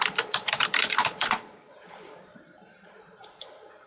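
Typing on a computer keyboard: a quick run of keystrokes that stops about one and a half seconds in, followed by two faint clicks near the end.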